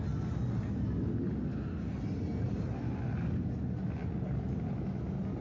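Motorcycle engines running, a loud, steady low rumble.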